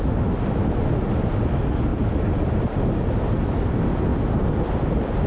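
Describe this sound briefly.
Steady, deep wind rumble buffeting the microphone of a camera travelling along a road at speed.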